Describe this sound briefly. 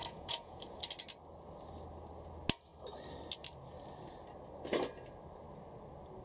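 Torque wrench ratcheting in short runs of clicks.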